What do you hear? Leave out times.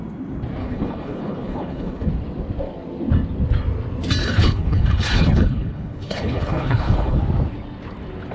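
Wind buffeting the microphone as a steady low rumble.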